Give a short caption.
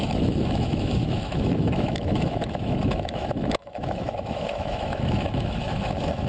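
Bicycle rolling over a rough dirt and gravel track, tyres rumbling and the bike rattling, with wind buffeting the microphone.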